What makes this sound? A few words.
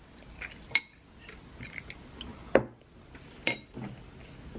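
pouring drink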